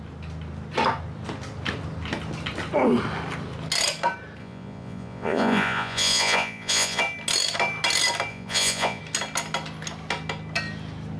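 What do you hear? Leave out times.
Steel hand tools clinking and clattering: a socket, extension and wrench knocking against the steel shaft and pulley hub and set down on the shop floor mat.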